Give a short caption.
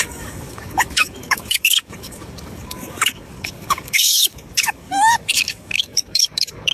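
Baby macaque giving a few short, high squeaking chirps among scattered sharp clicks and taps.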